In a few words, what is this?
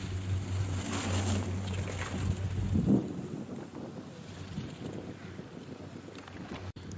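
wind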